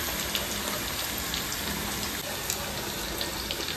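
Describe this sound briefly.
Hot oil sizzling steadily as potato chunks fry in a karahi.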